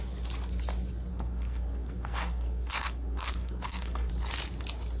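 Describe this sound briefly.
Close-up eating sounds: chewing and crunching of a natto and raw bonito rice bowl with crisp nori seaweed, with a wooden spoon stirring and scraping in the plastic bowl.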